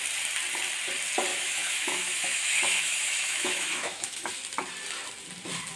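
Chopped onions, tomatoes and green chillies sizzling in oil in a nonstick frying pan while a wooden spatula stirs them, with irregular scrapes and taps against the pan. They are being fried until brown. The sizzle softens over the last couple of seconds.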